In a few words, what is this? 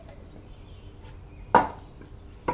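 hose water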